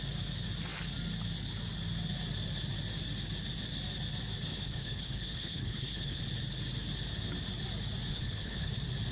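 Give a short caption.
A steady low drone like an engine running.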